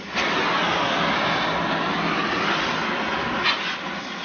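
Oxy-acetylene cutting torch blowing its cutting-oxygen jet through a steel bolt: a steady loud hiss that comes on suddenly about a third of a second in and eases off near the end, with one brief louder burst shortly before it drops.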